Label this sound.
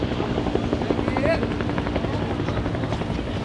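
helicopter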